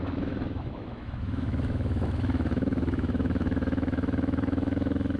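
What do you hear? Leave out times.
Twin-cylinder adventure motorcycle engine running under way.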